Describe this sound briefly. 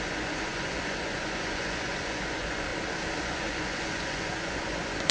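Steady hum and hiss of a vehicle's engine idling.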